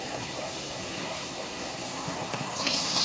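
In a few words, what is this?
frying oil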